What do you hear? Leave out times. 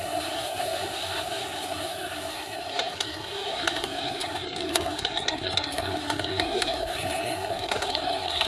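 Bicycle being ridden: a steady hum with many small rattles and clicks.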